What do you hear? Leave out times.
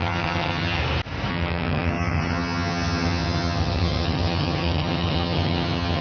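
Diesel engines of Case 721G XT wheel loaders working a maize silage clamp, running steadily under a constant hiss.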